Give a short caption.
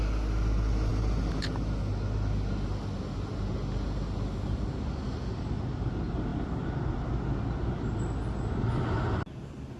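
Forest birds chirping and calling, with a few low thumps under them.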